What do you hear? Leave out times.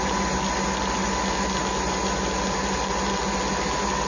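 Coffee machine brewing into a mug: a steady mechanical hum with a rising whine as it starts, coffee streaming in.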